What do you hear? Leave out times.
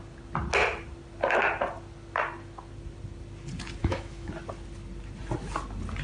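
Plastic lint brush rubbed back and forth over a rug.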